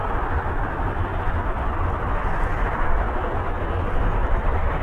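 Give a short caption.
Boeing 737-800 jet airliner running: a steady, rumbling wash of engine and air noise with a strong low rumble.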